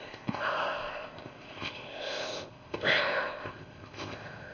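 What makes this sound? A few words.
breathing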